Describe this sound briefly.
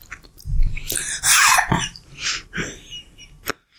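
Close-miked chewing and wet mouth sounds.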